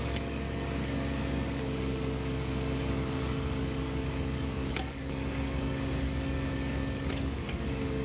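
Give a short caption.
Diesel engine of a Bobcat 323J mini excavator running steadily.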